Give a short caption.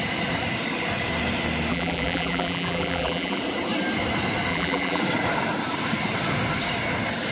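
Container freight train wagons rolling past: a loud, steady rumble of steel wheels on rail with clickety-clack over the rail joints, and steady high-pitched ringing tones from the wheels and rails.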